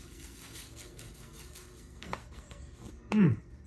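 Salt being shaken from a shaker onto meat in a foil pan: faint soft ticks and rattles over a quiet background, with a short hummed "hmm" near the end.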